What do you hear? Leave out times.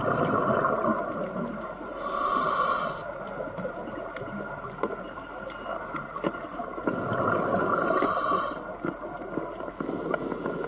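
Scuba diver breathing through a regulator underwater.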